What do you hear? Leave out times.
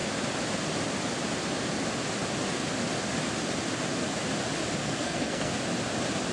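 Waterfall pouring over a stepped dam spillway into a churning pool: a loud, steady rush of falling water.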